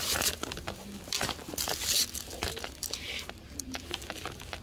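Crinkly plastic packaging rustling close to the microphone, with scattered clicks and knocks over a low steady rumble.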